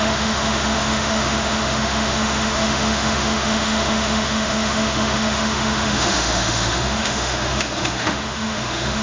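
Geothermal drilling rig's engine running steadily. Its note drops and changes about six seconds in, then comes back, with a few sharp metallic knocks around eight seconds in.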